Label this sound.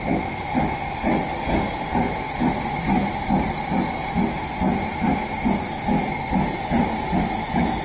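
steam locomotive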